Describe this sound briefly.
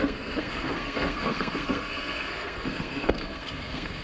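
Mountain bike riding fast down a dirt trail: steady tyre and wind noise, with the bike clattering on bumps and rocks in many short knocks.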